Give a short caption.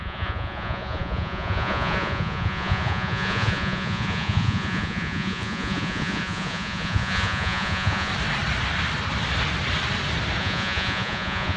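Airbus A330-300 airliner's jet engines during landing.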